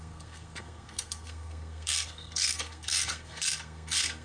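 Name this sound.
ratchet wrench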